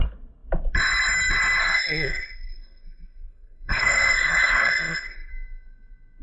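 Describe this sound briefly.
Rotary desk telephone's bell ringing.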